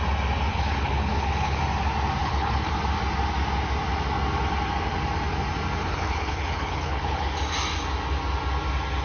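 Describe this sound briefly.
Diesel locomotive engines running and building up as the train starts to move off.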